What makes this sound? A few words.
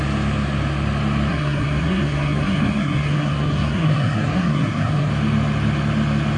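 tractor engine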